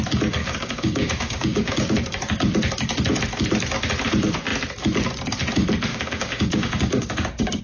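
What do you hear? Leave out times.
Continuous fast typing on a Royal Kludge RK87 tenkeyless mechanical keyboard with blue clicky switches: a dense stream of key clicks.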